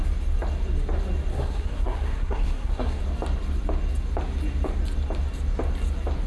新竹火車站, Hsinchu City - walking into the Station
From the station hall, Walk into the station platform, Station information broadcast
Hsinchu City, Taiwan, 6 April 2017, ~19:00